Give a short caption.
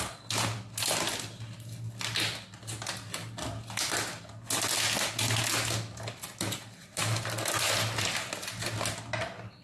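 Raisins being shaken out of a plastic bag into a cup on a kitchen scale: the bag rustles and crinkles and the dried fruit drops in, in irregular bursts with short pauses between.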